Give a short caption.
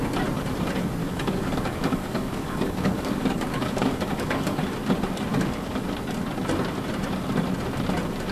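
Steady rain falling, with scattered light taps of individual drops.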